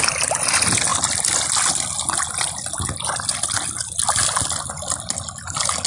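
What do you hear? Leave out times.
A dense school of red tilapia splashing and churning at the water surface: a continuous watery sloshing full of small slaps and drips.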